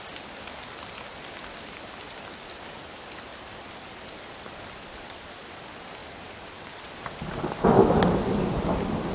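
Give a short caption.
Steady rain falling.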